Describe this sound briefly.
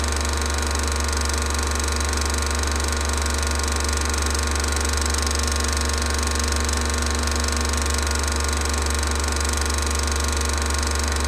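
16mm cine film projector running: a steady mechanical whirr and clatter with a strong low hum, unchanging throughout.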